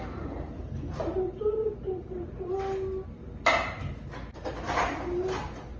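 Kitchen drawer being opened and cutlery clattering as someone rummages through it for a knife: a handful of sharp clinks and knocks, the loudest about three seconds in.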